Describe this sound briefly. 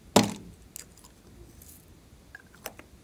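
Small plastic cosmetic containers being handled and opened by hand: scattered clicks and taps of caps and lids.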